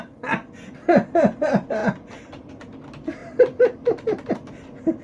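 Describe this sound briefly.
A man chuckling softly in short laughs, with light clicks of typing on a computer keyboard.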